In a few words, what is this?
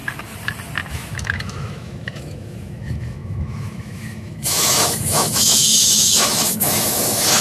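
tire valve air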